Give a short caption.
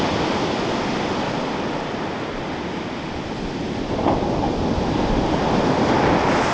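Ocean surf breaking on a beach.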